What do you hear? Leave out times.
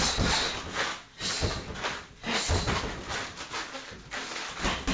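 Irregular thuds and shuffling from a kickboxing combination of punches and knee strikes, with barefoot steps on foam floor mats, coming in quick clusters, with sharp breaths in between.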